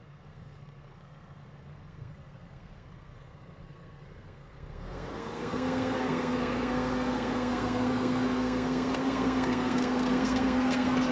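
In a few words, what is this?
excavator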